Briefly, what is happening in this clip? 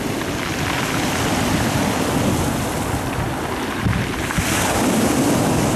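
Sea waves breaking and washing up a pebble beach.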